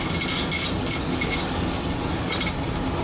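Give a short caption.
A small lag bolt being threaded by hand through an oak block into the lathe bed.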